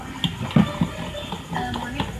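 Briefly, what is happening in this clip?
Small screwdriver clicking and scraping as it works a screw in a motorcycle speedometer's dial face, with light taps from the plastic instrument housing being handled. Scattered sharp clicks.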